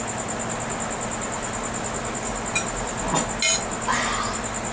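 A cricket trills steadily at a high pitch with an even pulse. About three and a half seconds in come a few short sharp noises, the loudest a brief clatter, followed by a short voiced sound.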